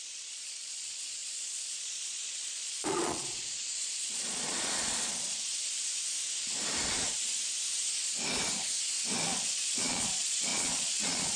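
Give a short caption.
Steam locomotive getting under way: a steady hiss of steam.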